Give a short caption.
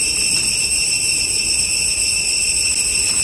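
Steady high-pitched drone of forest insects.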